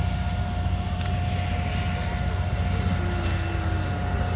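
Aero L-39 Albatros jet trainer's single turbofan running as it rolls along the runway: a steady low rumble with a thin, steady whine over it.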